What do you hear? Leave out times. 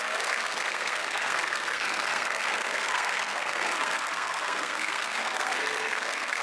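Sustained audience applause, steady throughout.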